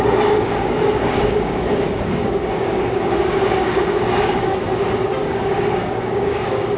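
Subway train running at speed, heard from inside the car: a steady rumble with a constant low hum.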